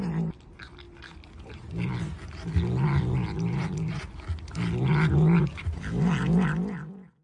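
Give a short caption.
Tabby cat growling over food while licking at an ice cream cup held in its paws: low, wavering grumbles in stretches, with small clicks in between.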